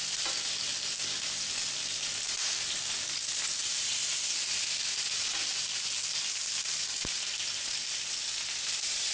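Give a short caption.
Salmon steaks sizzling steadily on a hot grill as they are laid down one after another, with a few sharp clicks along the way.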